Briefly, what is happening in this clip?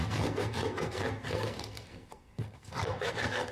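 A bread knife sawing through a crusty loaf on a wooden board.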